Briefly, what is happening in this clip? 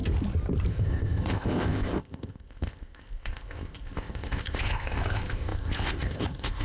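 Water splashing beside a kayak as a hooked yellowtail thrashes at the surface, under a low rumble of wind on the microphone.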